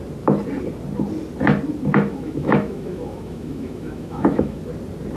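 Kitchen knife chopping pineapple on a wooden cutting board: a string of sharp, unevenly spaced knocks as the blade hits the board, about eight in all.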